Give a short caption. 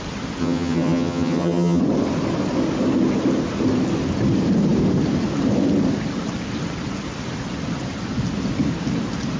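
Steady rain with rolling thunder.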